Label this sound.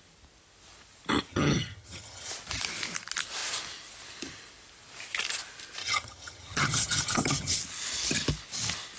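handling noise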